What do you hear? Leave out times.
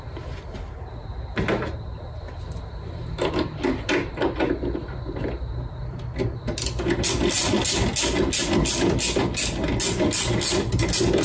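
Hand ratchet with a socket extension clicking as it runs in a small bolt.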